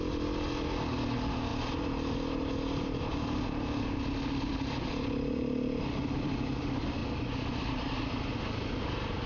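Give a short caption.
Vehicle engine running steadily at a constant speed, its pitch drifting gently up and down.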